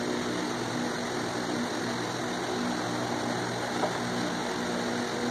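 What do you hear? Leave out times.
A steady mechanical hum with a low droning pitch, like a small motor running.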